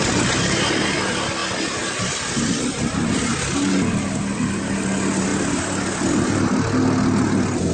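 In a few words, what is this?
lawn mower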